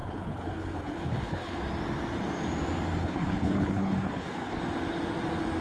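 A Class 150 Sprinter diesel multiple unit coasting into the platform, its underfloor diesel engines running steadily and growing slowly louder as it approaches. A faint high whine rises in pitch over the first few seconds and then holds, and wheel knocks begin near the end.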